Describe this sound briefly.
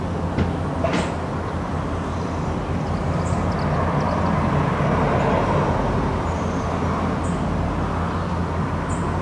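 Outdoor background sound: a steady low hum.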